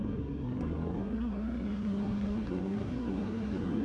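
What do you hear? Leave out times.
ATV engine revving up and down as it is ridden through muddy ruts, its pitch rising and falling unevenly with the throttle.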